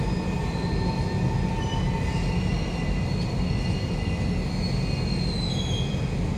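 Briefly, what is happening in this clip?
Kawasaki Heavy Industries C151 metro train at an underground platform.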